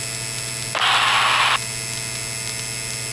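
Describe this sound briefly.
Aircraft radio in the headset audio feed.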